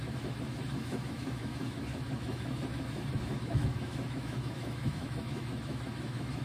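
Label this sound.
washing machine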